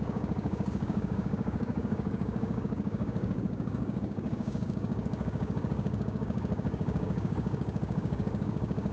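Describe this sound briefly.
A small boat's engine running steadily while underway, with a fast, even chug.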